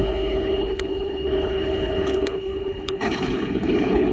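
Heng Long M1A2 Abrams RC tank's sound unit playing a steady simulated engine idle through its small speaker, with a few sharp clicks. About three seconds in, a simulated main-gun shot breaks in: a loud blast lasting over a second.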